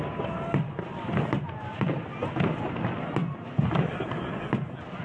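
Aerial firework shells bursting overhead: a string of sharp bangs at irregular intervals, roughly one every half second to a second and a half.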